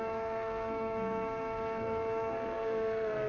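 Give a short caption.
Scratchbuilt R/C airplane's motor and propeller, picked up by the onboard camera.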